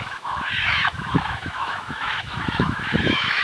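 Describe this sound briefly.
A flock of Muscovy ducks calling with many short chirping, purring trills one after another. A few low thumps come in between.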